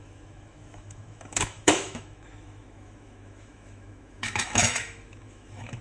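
Kitchen clatter: a handful of knocks and clinks as a blender jar is handled and a metal mesh strainer is set over a mug, loudest about one and a half seconds in and again about four and a half seconds in, over a faint steady low hum.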